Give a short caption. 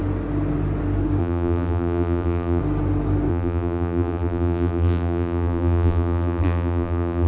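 A pot of chicken broth simmering on an electric glass-top cooktop, with liquid bubbling over a steady electric hum from the hob.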